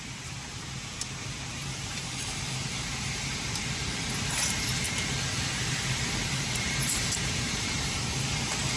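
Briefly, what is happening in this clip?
Steady low machinery drone, with a few light metallic clinks from a wrench and the oxygen bottle's fittings being handled.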